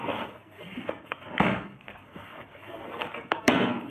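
A cardboard box being opened with a coin: uneven scraping and rustling as the packing tape is slit and the flaps are worked. A sharp knock comes about three and a half seconds in.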